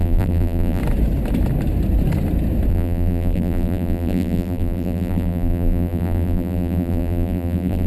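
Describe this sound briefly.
Vehicle interior noise while driving slowly over a rough, rutted dirt track: a steady low rumble of engine and tyres, with scattered small knocks and rattles from the bumps.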